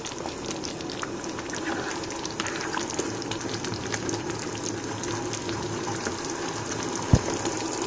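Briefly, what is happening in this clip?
Thick curry gravy simmering in a pan, bubbling steadily.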